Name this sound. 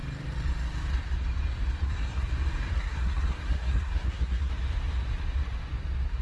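motorcycle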